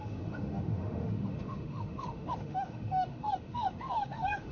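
Litter of 39-day-old White Swiss Shepherd puppies yipping and whimpering in play. The short, high yips come a few at a time at first, then as a quick run of about three or four a second from about one and a half seconds in.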